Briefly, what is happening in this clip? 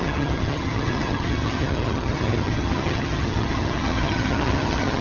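Freight train of waste-container flatcars rolling past at speed: a steady, loud rumble of steel wheels on rail with clickety-clack over the rail joints.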